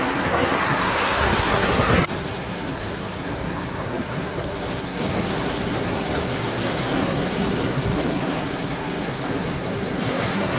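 Sea surf washing onto a sandy beach, a steady rush. Wind buffets the microphone for the first two seconds, then the sound drops abruptly and the surf goes on more quietly.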